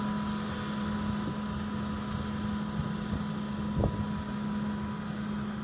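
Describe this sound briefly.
ALCO S1 diesel switcher locomotive idling with a steady hum.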